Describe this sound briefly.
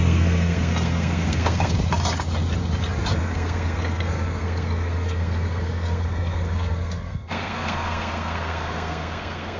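John Deere 4440 tractor's six-cylinder turbo diesel running steadily under load while pulling a liquid nitrogen applicator.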